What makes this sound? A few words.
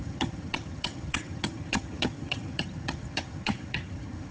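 hatchet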